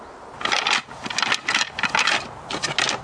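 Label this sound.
folding chair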